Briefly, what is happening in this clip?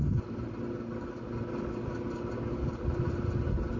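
A steady machine hum runs throughout, held on a few fixed tones, much like an engine idling.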